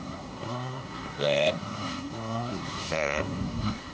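A large herd of wildebeest calling over one another in a dense chorus, with two louder calls about a second and a half and three seconds in.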